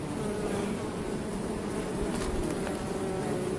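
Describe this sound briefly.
Honey bees buzzing over an open hive and a comb frame: a faint, steady, wavering hum.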